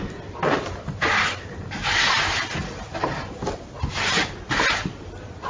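Rustling and scraping as the old padding and fabric are pulled away from a wooden chair seat board: a string of short bursts, with a longer one about two seconds in.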